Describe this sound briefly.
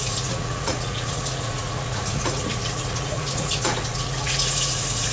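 Kitchen tap running into a sink while asparagus spears are rinsed under it, with a few knocks and clatters.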